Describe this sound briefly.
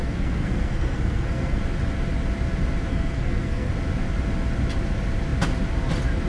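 Steady flight-deck noise of a Boeing 787 climbing out: a constant low rumble of airflow and engines.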